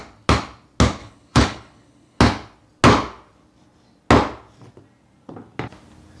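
Hammer striking a scrap wood block to drive a ball bearing into a drilled hole in a plywood shaft support: eight sharp blows, unevenly spaced over about five seconds, then two lighter knocks as the bearing seats.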